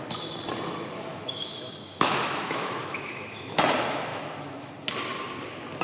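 Badminton rally: rackets striking the shuttlecock with sharp cracks that echo in a large hall, six hits in all, the loudest about two and three and a half seconds in.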